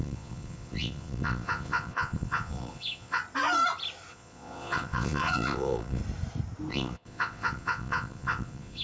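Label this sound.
chicken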